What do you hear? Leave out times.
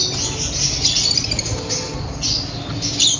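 Lovebirds chirping and chattering in rapid, high calls.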